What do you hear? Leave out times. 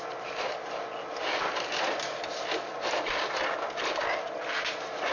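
Chimney inspection camera and its push rod scraping and knocking irregularly against the inside of a heating flue as it is lowered.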